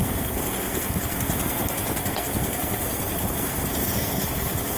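Engine-driven water pump running steadily, feeding a hose whose jet of water sprays and splashes over mud-covered stone steps. A single short sharp click sounds a little before halfway.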